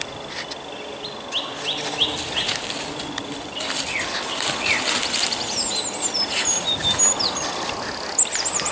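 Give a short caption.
Wild birds singing, with repeated short whistled notes and quick trills. Scattered sharp clicks and rustles come from cord being wound and pulled tight around a willow bark container.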